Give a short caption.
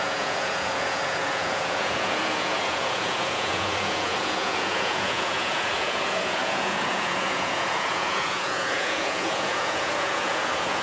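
Canister vacuum cleaner running steadily with a constant whine.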